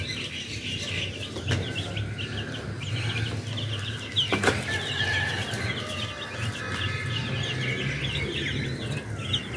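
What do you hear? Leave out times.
A group of young chicks peeping continuously, many short high chirps in quick, overlapping succession.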